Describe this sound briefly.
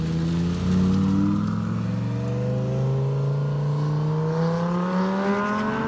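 Lamborghini supercar engines, among them a Huracán and a Gallardo V10, revving and accelerating hard. The engine pitch climbs again and again.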